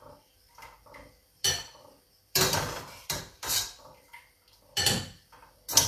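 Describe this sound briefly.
Metal utensil clinking and scraping against a stainless steel pot as boiled chard stalks are lifted out, about six separate clatters with short quiet gaps between.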